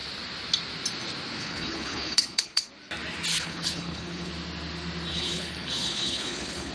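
Small steel engine parts, a gear and a washer, clinking as they are handled and fitted on the crankcase, with three sharp clicks close together about two and a half seconds in. A steady low hum runs underneath, dropping out briefly just after the clicks.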